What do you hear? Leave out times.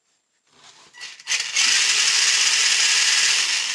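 Kyosho Raider's electric motor and drivetrain revving on the bench, spinning the rear wheels in the air, under a newly fitted ESC and receiver. Three bursts of throttle, each a loud steady whir that winds down in pitch as the throttle is let off.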